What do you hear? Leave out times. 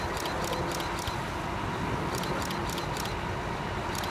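Steady outdoor rumble of distant engines, mixing road traffic with a Boeing 787-9 on final approach, slowly growing louder as the airliner nears. A thin steady whine sits under it, and short runs of quick high ticks come and go.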